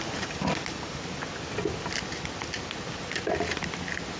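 A knife cutting mushrooms over a frying pan: faint scattered clicks and taps as the blade cuts and the pieces drop into the pan.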